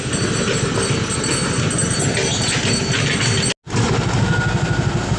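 Engine running with a steady, rapid low throb, broken by a brief dropout about three and a half seconds in.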